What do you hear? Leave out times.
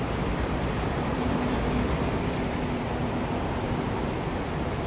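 Steady hum of city road traffic, an even wash of noise with no distinct events.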